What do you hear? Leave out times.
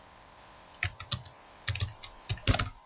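Typing on a computer keyboard: a short word keyed in a few quick clusters of clicks.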